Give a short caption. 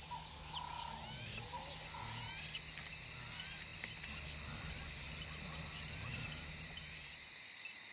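Crickets trilling in a night chorus.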